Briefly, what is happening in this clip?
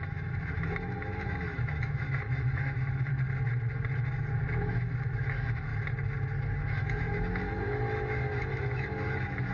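Polaris RZR side-by-side's engine running on a dirt trail, heard from inside the cab over a steady low rumble, its note rising and falling several times as the throttle is worked.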